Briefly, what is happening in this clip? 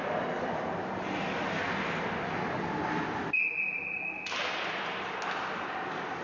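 Ice hockey play on the rink: skates scraping the ice and sticks knocking, with a single short steady whistle blast.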